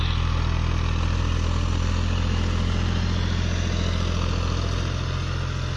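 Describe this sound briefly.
Farm tractor's diesel engine running steadily under load while tilling soil.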